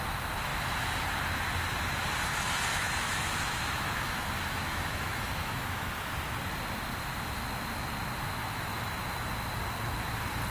little forest near the street with bugs
walking around little forest near the street
field-recording, ambience, traffic, forest